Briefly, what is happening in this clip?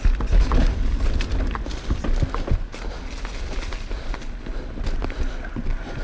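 Mountain bike rolling fast down a dirt singletrack: tyres crunching over packed earth and leaves, with the bike clattering over bumps and steady wind rumble on the camera.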